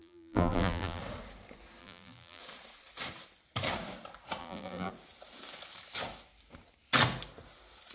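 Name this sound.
shovel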